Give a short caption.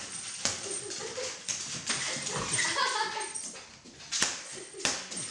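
A Corgi barking and whining at a large exercise ball.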